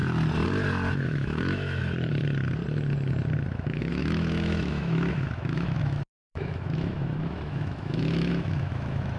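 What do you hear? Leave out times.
Honda CRF110F pit bike's small single-cylinder four-stroke engine being ridden hard, the revs rising and falling again and again with each burst of throttle.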